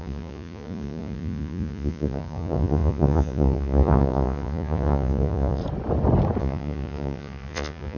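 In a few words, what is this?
wind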